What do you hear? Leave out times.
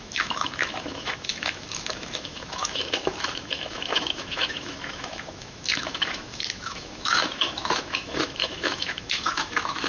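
Close-up chewing and crunching of crispy Korean fried chicken, an irregular run of crisp crackles as the fried coating breaks between the teeth.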